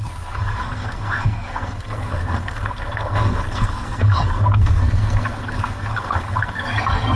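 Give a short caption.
Wind buffeting the microphone over water rushing and slapping against the hull of a VX One sportboat under sail in a chop.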